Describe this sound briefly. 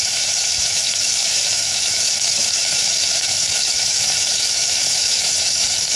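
Small pork meatballs sizzling in hot oil in an aluminium pot.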